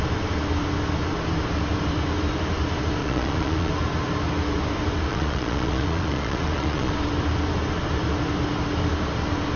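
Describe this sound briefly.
Steady cockpit noise of a Learjet in flight: a constant rush of airflow and jet engine noise with a steady droning hum underneath.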